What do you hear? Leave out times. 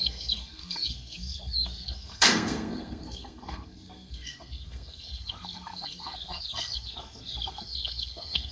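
Chicks peeping without pause in quick, high-pitched, falling chirps, with hens clucking now and then among a farmyard flock of chickens and Muscovy ducks.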